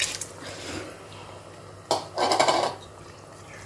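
Rice being poured from a bowl into tomato gravy in a pressure cooker, a wet sliding and splashing sound, loudest in a burst a little after two seconds in.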